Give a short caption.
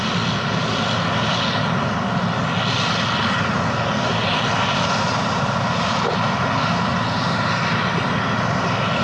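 Steady drone of a farm machine's engine running, with a few sharp clicks or knocks.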